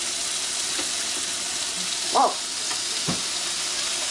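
Hamburger patties sizzling steadily on the hot grate of a Ninja Foodi Smart XL indoor grill while they are flipped with a spatula. There is a brief vocal sound, the loudest moment, about two and a half seconds in, and a light knock a second later.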